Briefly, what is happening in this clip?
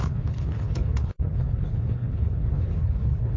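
Steady low rumble of a passenger train in motion, heard from inside the carriage.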